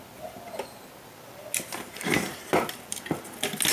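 Knocks and clatter of a car amplifier's circuit board and metal heatsink chassis being handled and shifted on a wooden bench. There are several sharp knocks from a little under two seconds in, the loudest cluster near the end. A dove coos faintly at the start.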